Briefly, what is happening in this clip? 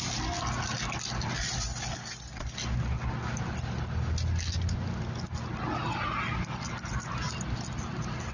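Coins clinking as they are handled and fed one after another into a vending machine's coin slot: scattered short metallic clinks, over a steady low hum.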